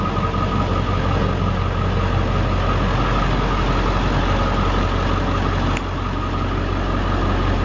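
Ford 7.3 Power Stroke V8 turbo-diesel idling steadily with a continuous low rumble and clatter. A single click comes about six seconds in.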